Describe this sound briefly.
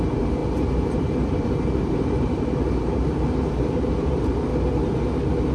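Steady cabin noise inside an Airbus A321 airliner: engine and airflow noise, low and even, with a faint steady high whine above it.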